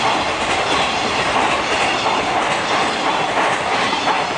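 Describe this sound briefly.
JR Freight EF210 electric locomotive passing close by with a long container freight train.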